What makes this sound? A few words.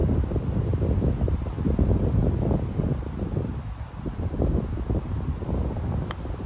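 golf shot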